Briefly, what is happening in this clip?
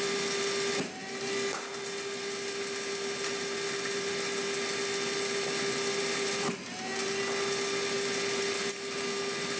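Cricket bowling machine running with a loud, steady motor hum.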